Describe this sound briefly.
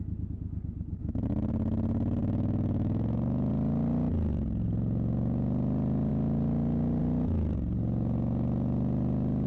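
Triumph Scrambler 1200 XC's 1200 cc parallel-twin engine idling.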